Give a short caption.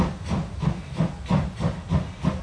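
Steam locomotive 52 8139, a German class 52 2-10-0, pulling away with a train, its exhaust beats coming faster as it gathers speed.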